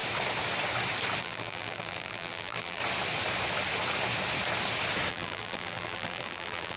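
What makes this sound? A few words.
rain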